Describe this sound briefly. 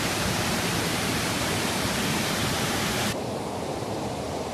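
Steady rush of river water pouring over rocky cascades.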